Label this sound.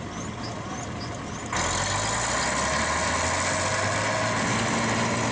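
combine harvester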